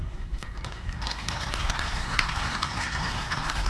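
An audience applauding, a dense patter of many hands clapping that sets in about a second in and holds steady.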